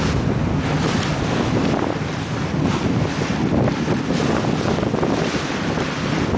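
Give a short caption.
Heavy wind buffeting the microphone over the rush of sea water and waves, a loud, unsteady noise.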